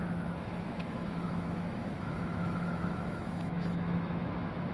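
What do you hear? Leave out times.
Road-traffic noise at an intersection: a steady wash of vehicles running and passing, with a constant low hum underneath.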